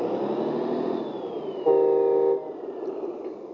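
LESU RC truck sound board playing a simulated truck engine through its small speaker, with a high whistle falling slowly in pitch. A horn blast of under a second sounds about two seconds in, and the engine sound dies away near the end.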